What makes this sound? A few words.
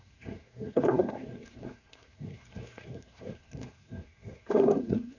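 animal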